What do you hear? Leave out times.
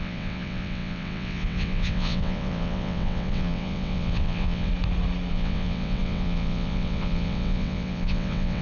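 Gyroplane engine running steadily at low power as the machine rolls along the ground after landing, with a few knocks and rattles.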